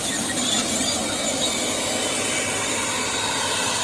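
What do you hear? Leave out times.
Case IH Magnum 400's 8.7-litre six-cylinder turbo-diesel working steadily under load as the tractor pulls a 40-ft air drill past through stubble, along with the noise of the drill running through the ground.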